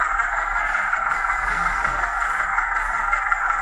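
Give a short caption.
Digitrains sound file for a Ruston 48DS diesel shunter, played by a Zimo MX648R DCC sound decoder through a small speaker in the model's cab.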